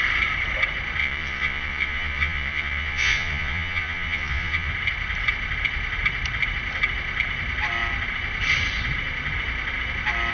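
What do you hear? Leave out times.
Steady high-pitched electric whine from a Tamiya Grand Hauler RC semi truck as it creeps forward and stops, over a low wind rumble on the microphone.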